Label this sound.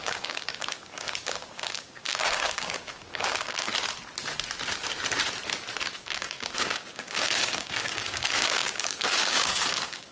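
plastic bag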